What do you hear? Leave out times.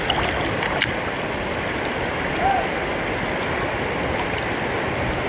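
Shallow river water running steadily around rocks and the wader's legs.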